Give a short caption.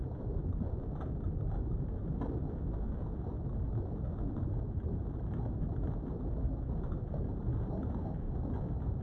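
Steady low rumbling background noise with faint scattered clicks.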